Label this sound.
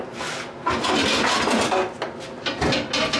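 kitchen handling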